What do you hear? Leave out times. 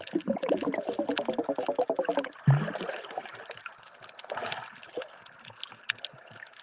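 Water heard through a camera held underwater while snorkelling: irregular gurgling, sloshing and splashing as the camera moves through the water.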